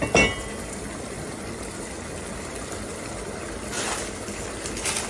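Steady hiss of a pot heating on a gas burner, broken by one sharp metallic clink about a third of a second in. Faint crackles follow from about four seconds in as a lump of fat starts to melt in the hot pot.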